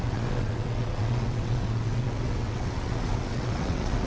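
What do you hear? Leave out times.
Steady road-traffic noise with a constant low hum underneath.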